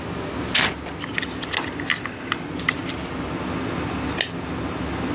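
Light clicks and taps from handling the black plastic parts of a trimmer head over a steady low hum. There is a sharper click just under a second in, a scatter of softer ones over the next two seconds, and another about four seconds in.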